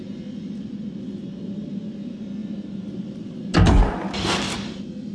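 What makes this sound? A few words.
impact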